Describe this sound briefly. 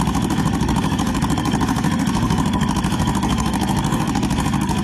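Diesel engine of a Toyota SDK4 skid steer running steadily at idle.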